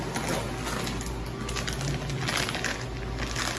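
Chewing, with crinkling of the paper under the food. A cluster of short rustles comes about two seconds in.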